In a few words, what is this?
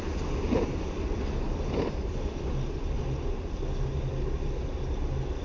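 traffic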